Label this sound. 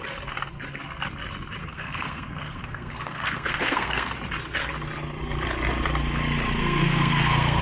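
street noise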